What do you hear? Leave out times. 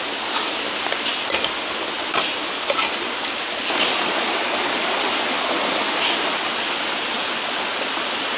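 Steady rush of a flowing stream.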